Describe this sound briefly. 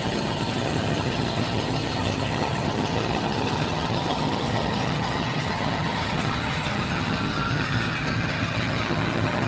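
Recorded train sound played over loudspeakers for a sound installation in a large station hall, a steady, unbroken noise of a train running.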